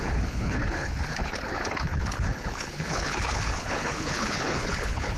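Wind buffeting the microphone and a mountain bike clattering over rough trail at speed, with many small knocks and rattles from the tyres and frame.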